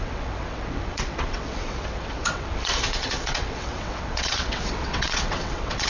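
Hand ratchet clicking as the bolts of a new upper timing chain tensioner are tightened down: a couple of single clicks, then four short bursts of rapid ticks.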